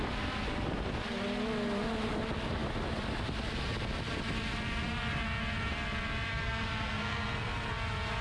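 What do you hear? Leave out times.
Traxxas Aton quadcopter's motors and propellers whining at a steady pitch, wavering briefly, with wind buffeting the microphone.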